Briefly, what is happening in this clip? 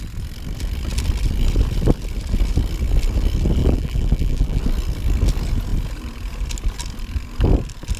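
Mountain bike riding over a rocky trail: tyres rolling over stones, with a steady low rumble and frequent knocks and rattles from the bike.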